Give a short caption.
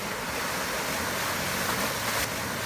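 Toyota 4Runner SUV's engine running steadily as it crawls through a muddy, water-filled pit, under a steady rushing noise.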